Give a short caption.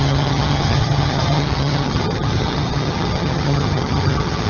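Syma X8-C quadcopter's motors and propellers whirring steadily, heard from a camera mounted on the quad.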